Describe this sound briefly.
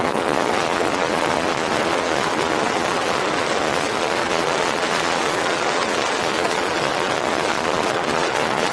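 Steady rush of wind noise and tyre roar from an electric bike ridden fast over a dirt and gravel trail, with no let-up.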